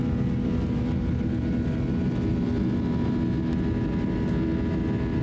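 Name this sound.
jet engine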